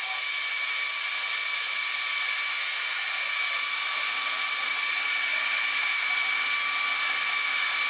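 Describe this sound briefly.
Small metal lathe running steadily with a high-pitched motor whine.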